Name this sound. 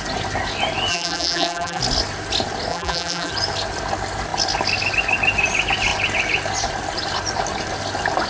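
birds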